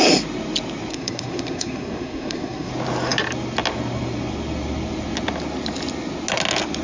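Small plastic clicks and taps as a LEGO train motor and bricks are handled and fitted together, with a quick cluster of sharper clicks about six and a half seconds in. A brief rush of noise comes under half a second in.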